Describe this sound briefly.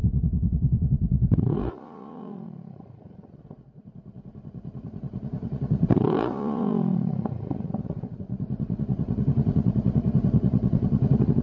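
Honda CB500F parallel-twin engine running through a Lextek YP4 stainless aftermarket silencer, stationary and revved.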